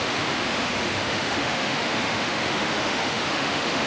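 Waterfall: falling water making a steady, even rushing noise with no breaks.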